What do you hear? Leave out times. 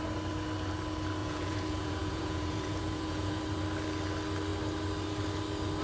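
A steady low hum with a faint high whine, unchanging in level.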